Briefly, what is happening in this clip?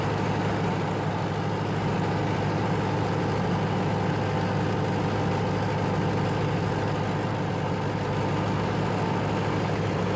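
Fortschritt ZT 303 tractor's four-cylinder diesel engine running steadily as the tractor drives across a field, heard from inside the cab as a loud, even drone with a deep hum.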